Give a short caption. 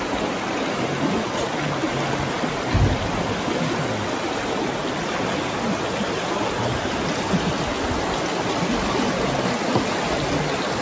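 Water of the Kamenice river rushing steadily.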